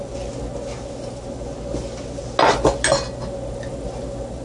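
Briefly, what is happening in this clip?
A metal kitchen knife set down on a marble countertop.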